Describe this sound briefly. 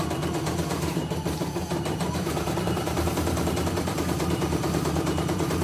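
CNY E900 computerised embroidery machine stitching out a design, its needle running in a fast, steady clatter.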